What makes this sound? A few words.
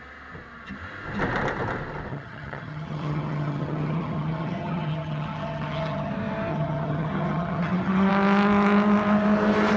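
race car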